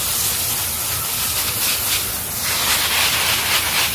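Hand-held garden hose spray nozzle hissing steadily as it sprays a fine shower of water over plants. The sound thins a little about two seconds in.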